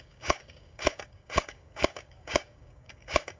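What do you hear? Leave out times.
Umarex S&T UMP .45 electric airsoft gun with a silencer fired in single shots.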